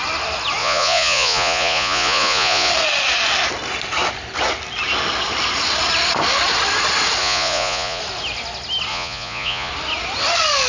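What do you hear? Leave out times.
Associated B5M electric RC buggy lapping a dirt track: its motor whines in quick rising and falling glides with the throttle, over the hiss of tyres on dirt, louder and softer as it passes near and far.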